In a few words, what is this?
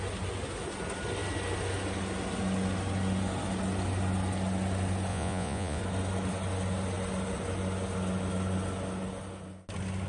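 combine harvester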